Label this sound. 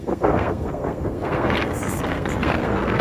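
wind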